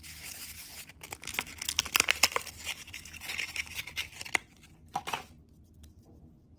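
Small printed wrapper on a toy blind package being torn and peeled off by hand: a run of crackly tearing and crinkling with sharp snaps, loudest about one and a half to two and a half seconds in. It stops about five seconds in.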